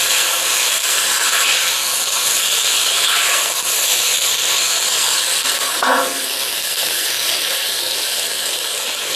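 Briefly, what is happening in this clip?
Sliced potatoes and onions sizzling in butter on a hot flat-top griddle.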